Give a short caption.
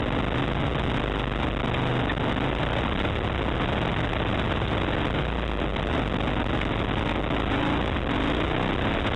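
Kawasaki Brute Force 750 ATV's V-twin engine running loud and steady while riding a trail, its pitch wavering up and down with the throttle.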